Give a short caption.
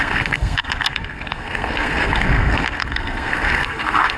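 Mountain bike ridden fast over a gravel and dirt woodland trail: tyres rolling over the loose surface and the bike rattling, with frequent sharp clicks and knocks from the rough ground.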